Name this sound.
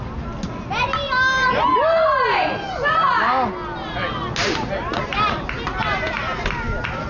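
softball bat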